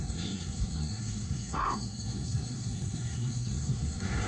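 Steady insect chirring in a marsh, broken by a short, loud sound about two seconds in and a fainter one near the end.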